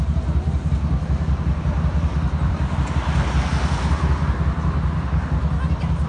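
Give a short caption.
City street traffic.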